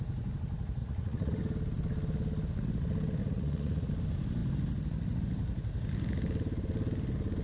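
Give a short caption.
2016 Honda Rubicon ATV's engine running steadily under way.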